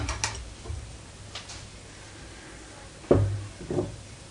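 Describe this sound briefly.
Wooden sticks handled and knocked against a wooden tabletop.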